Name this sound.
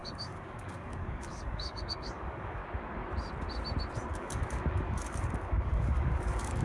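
shotgun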